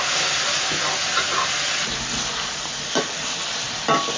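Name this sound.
frying food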